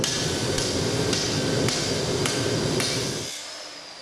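Six evenly spaced hammer strikes, about two a second, each a sharp ringing hit, over a steady workshop background that fades out near the end.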